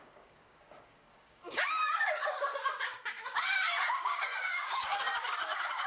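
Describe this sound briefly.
A few soft knocks in a quiet room.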